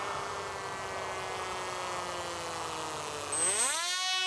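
Homemade foam RC plane's electric motor and propeller whining overhead, its pitch sinking slowly. About three seconds in it gets much louder and the pitch climbs steeply as the plane sweeps in low past.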